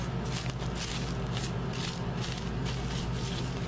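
Marker pen stroked across a plastic trash bag: a run of short scratchy strokes, several a second, as letters are written, with the bag's plastic crinkling under the hands. A steady low hum lies underneath.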